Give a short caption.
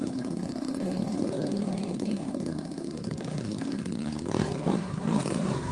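Cruiser motorcycles running at low speed.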